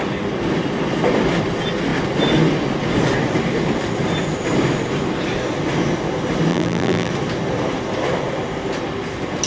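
E721-0 series electric multiple unit running along the track: a steady rumble of wheels on rail with a few faint clicks and a sharper click near the end.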